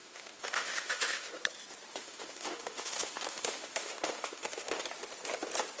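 Thin clear plastic tray of miniature figures being handled, crinkling and clicking. It starts about half a second in.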